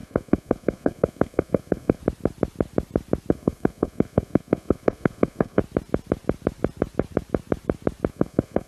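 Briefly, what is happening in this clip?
Theta meditation tone.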